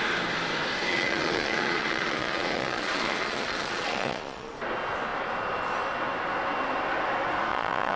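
Steady, loud din of a car assembly hall: machinery and overhead-conveyor noise. It dips briefly about halfway through, and after that a faint high whine runs under it.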